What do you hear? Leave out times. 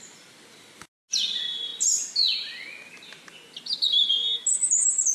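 Songbirds singing.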